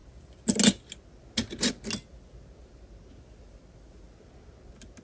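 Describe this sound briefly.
Lock picks and a tension wrench working an Abus TS5000 lock cylinder: small scattered metallic clicks and scrapes.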